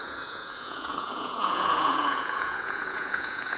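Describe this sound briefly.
Loud, drawn-out slurping of hot tea sipped from small tea glasses.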